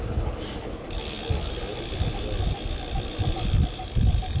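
Wind buffeting the microphone and tyres rolling on pavement as a BMX bike is ridden, with a few louder low gusts near the end.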